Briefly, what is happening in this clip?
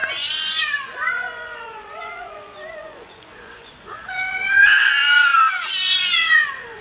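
Aggressive domestic cats yowling and caterwauling.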